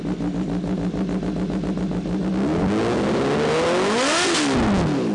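Kawasaki ZX-10R's inline-four through an Arrow full-system exhaust, loud at idle, then given one throttle blip about two and a half seconds in: the revs rise, peak about four and a half seconds in, and drop back toward idle near the end.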